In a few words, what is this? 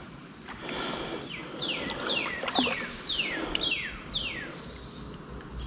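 kayak paddle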